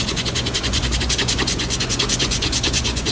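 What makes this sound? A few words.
scratch card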